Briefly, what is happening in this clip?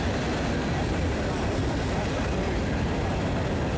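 Freight train's covered hoppers and tank cars rolling past, steel wheels rumbling and clacking over the rail joints.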